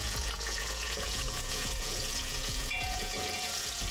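Chopped onion sizzling in hot oil with cumin and curry leaves in an aluminium pressure cooker. A wooden spatula stirs it, scraping and tapping against the pot.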